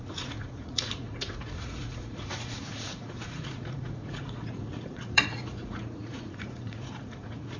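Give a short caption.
Metal forks and spoons clinking and scraping on ceramic plates as two people eat.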